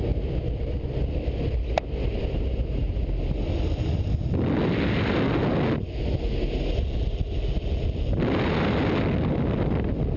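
Light aircraft's engine and wind rushing in through the open door of a jump plane: a loud, steady rush. Two stronger gusts of wind noise a second or two long, about halfway through and near the end, and a single sharp click about one and a half seconds in.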